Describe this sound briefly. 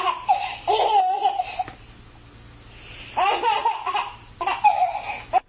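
A baby laughing hard in two bouts.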